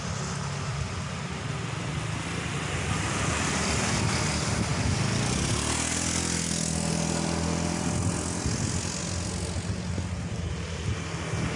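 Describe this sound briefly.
Street traffic: vehicle engines running steadily.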